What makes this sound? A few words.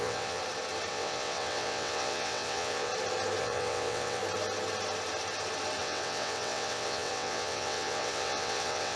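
metal lathe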